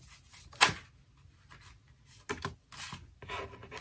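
A tarot deck shuffled by hand: cards rustling and snapping against each other in short strokes, the sharpest about a second in. Near the end a card is slid out and laid on the wooden table.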